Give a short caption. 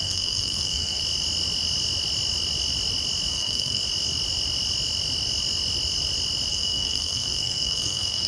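Steady chorus of crickets and other insects: a continuous high trill at two pitches, faint and unchanging.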